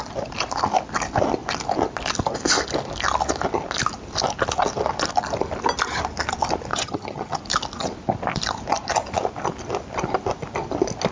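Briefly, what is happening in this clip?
Close-miked chewing of braised stingray: wet, crunchy bites, with the stingray's cartilage cracking as it is chewed, in a dense, irregular run of crackly clicks.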